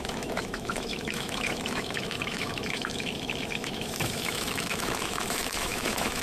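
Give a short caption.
Plastic food packet being handled with small crinkles and clicks.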